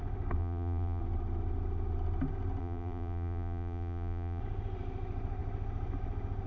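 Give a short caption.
Motorcycle engine idling steadily while stopped.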